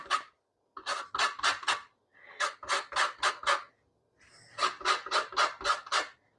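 Lime rind being grated on a metal box grater: quick rasping strokes, about four or five a second, in four runs with short pauses between them.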